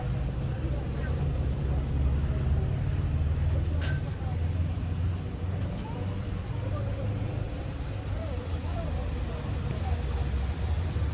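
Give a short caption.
Road traffic alongside a city sidewalk.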